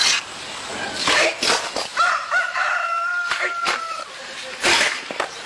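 Bricks struck with a bare palm, giving a series of sharp cracks, several in quick pairs. A rooster crows once in the middle.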